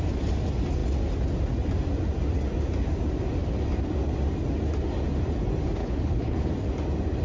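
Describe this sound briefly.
Steady low rumble of a New York City subway train running, heard from inside the car: wheels on the rails and the car's running noise at an even level.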